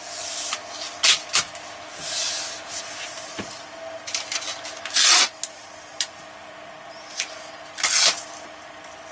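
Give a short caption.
Blue painter's tape being pulled off the roll in short, loud rips and torn off, with clicks, taps and rubbing as the strips are pressed onto the cabinet edges.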